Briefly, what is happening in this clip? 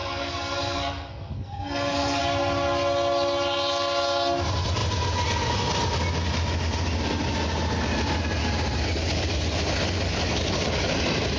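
Approaching GE diesel freight locomotives (a CN Dash 8 and an NS Dash 9) sounding their multi-chime air horn in blasts.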